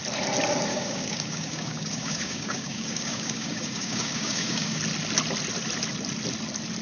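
Water washing and trickling steadily along the hulls of a Hobie 16 catamaran under sail.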